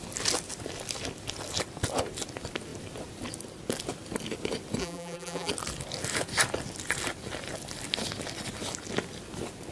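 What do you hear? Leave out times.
Close-miked eating of McDonald's burgers and Chicken McNuggets: a steady run of crunchy bites and wet chewing.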